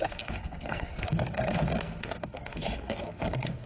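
Handling noise close to the microphone: quick irregular clicks, taps and rattling throughout, with a short laugh at the start.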